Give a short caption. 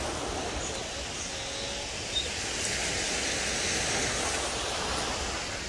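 Surf breaking and washing up a sandy beach, swelling and easing as each wave comes in, with wind rumbling on the microphone.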